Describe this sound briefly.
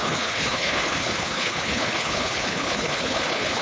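Curtis Falls waterfall: a steady, even rush of water plunging down a rock face onto boulders.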